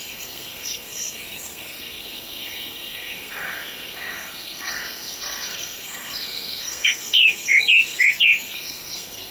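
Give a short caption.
Birds chirping and singing: short, high chirps and phrases scattered throughout.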